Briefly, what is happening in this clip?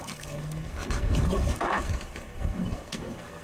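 Wind buffeting the microphone and water moving around a boat, over a low rumble.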